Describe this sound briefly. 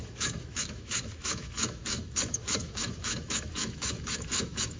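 Hand ratchet and socket turning a front brake caliper bolt.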